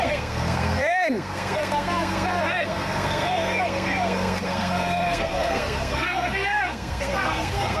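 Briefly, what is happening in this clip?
Off-road racing buggy's engine running under load, its pitch rising and falling as it is revved while the buggy climbs out of a deep mud rut, with spectators' voices over it.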